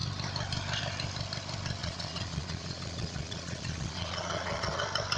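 Riding lawnmower engine running steadily at idle, with an even, fast firing pulse. It is spinning a car alternator through a makeshift string belt, with no electrical load on it yet.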